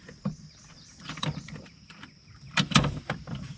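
Scattered knocks and clunks from a bow-mounted Minn Kota PowerDrive V2 trolling motor and its mount being handled on the boat's deck, the loudest cluster about three seconds in.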